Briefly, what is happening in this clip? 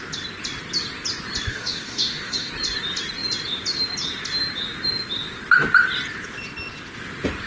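Fieldfare nestlings begging at the nest.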